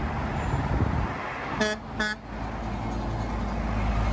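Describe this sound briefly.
Steady traffic passing on a busy multi-lane road, with a heavier vehicle rumbling past.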